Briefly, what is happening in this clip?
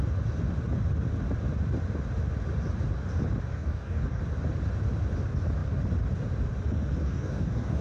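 Car driving at speed, heard from inside the cabin: a steady low road-and-wind rumble.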